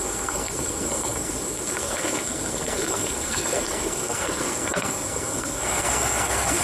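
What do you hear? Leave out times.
Feet wading through a shallow stream.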